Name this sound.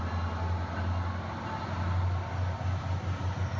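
diesel locomotive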